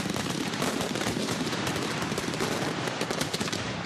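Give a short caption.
Fireworks going off without a pause: a dense crackle of many rapid pops and bangs.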